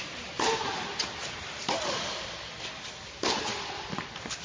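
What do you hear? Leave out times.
Tennis rally on an indoor hard court: sharp pops of racket strings striking the ball.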